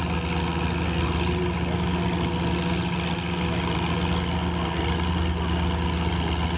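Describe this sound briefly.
1952 Oliver 77 tractor's six-cylinder engine running under load at a steady pitch while pulling a weight-transfer sled.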